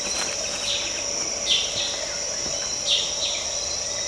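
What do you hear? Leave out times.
Forest insect chorus: a steady high-pitched drone.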